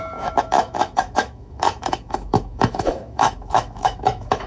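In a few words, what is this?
slime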